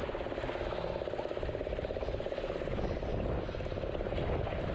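A loud, steady mechanical drone with a fast pulse over a low rumble, like an engine running nearby.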